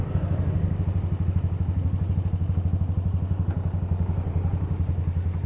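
Motorcycle engine running at low revs with a steady, even pulse as the bike rolls slowly through traffic.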